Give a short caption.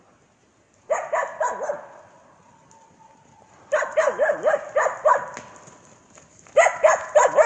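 A herding dog barking repeatedly in quick runs of short barks, with pauses between runs.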